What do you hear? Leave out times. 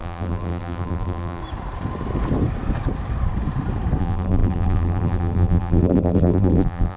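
Yamaha MT-15 motorcycle being ridden, with strong wind buffeting on the microphone over the engine and road noise.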